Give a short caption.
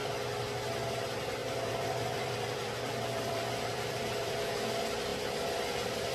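Noisy old garage door opener running as it lowers the door.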